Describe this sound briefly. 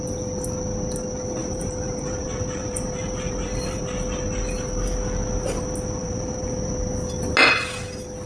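A faint steady high whine in the background.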